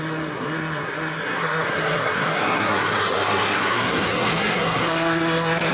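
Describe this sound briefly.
Two-stroke scooter engine running at a steady high pitch while riding, under a rush of wind and road noise that grows steadily louder.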